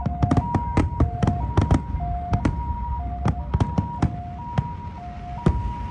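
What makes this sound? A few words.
ambulance siren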